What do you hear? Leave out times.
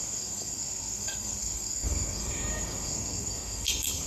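Steady high chirring of night insects.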